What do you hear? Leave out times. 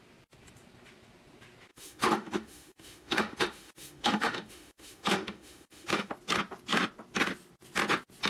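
Bottles and toiletries being set down one by one into clear plastic organizer bins: a run of irregular clicks and taps of plastic and glass bottles against acrylic.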